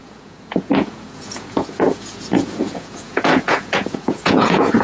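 A series of short scrapes, taps and clicks from hands opening and handling a small glass perfume sample vial, growing more frequent in the second half.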